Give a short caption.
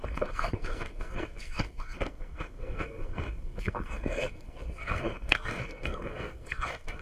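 A person biting and chewing frozen milk ice close to the microphone: rapid, continual crunching and cracking as the ice breaks between the teeth.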